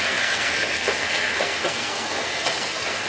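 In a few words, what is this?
passenger train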